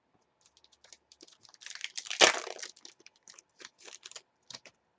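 Foil wrapper of a trading card pack crinkling and being torn open by hand: a dense run of crackles, loudest about halfway through.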